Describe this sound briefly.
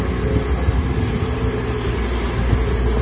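Komatsu PC200 hydraulic excavator running steadily, its diesel engine and hydraulics working as the boom and bucket dig, with a faint steady tone over the engine's low rumble.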